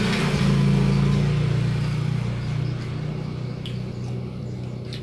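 A motor vehicle's engine drone going past outside, loudest about half a second in and then fading away. A few faint clicks near the end come from food being picked up by hand.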